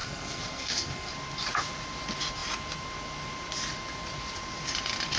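Pages of a CD album's card-paper booklet being turned by hand: faint paper rustles and soft ticks, the sharpest about two seconds in.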